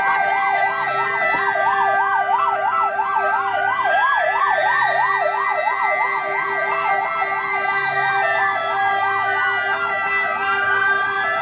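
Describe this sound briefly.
Several ambulance sirens sounding together.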